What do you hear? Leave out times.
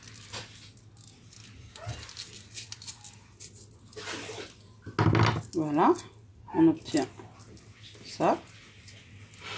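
Kitchen knife cutting into a raw shallot's layers, a series of small crisp clicks and crunches at irregular intervals.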